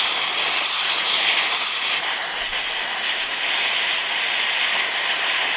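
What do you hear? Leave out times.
Steady hiss of an oxy-fuel torch flame playing on an apple.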